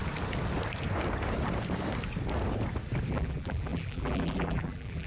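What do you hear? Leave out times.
Motor scooter riding on wet roads: a low engine drone under gusty wind rumble on the microphone.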